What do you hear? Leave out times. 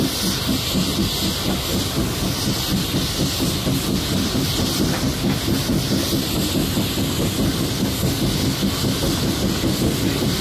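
1947 Baldwin 2-8-2 Mikado steam locomotive under way: a quick, even chuffing from the exhaust over a steady hiss of steam.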